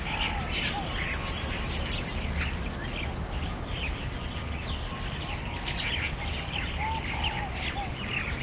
鐵漢堡, Lieyu Township - Abandoned military sites
Birds singing, Traffic Sound, Abandoned military sites
Zoom H2n MS+XY
金門縣 (Kinmen), 福建省, Mainland - Taiwan Border, 4 November 2014, 08:34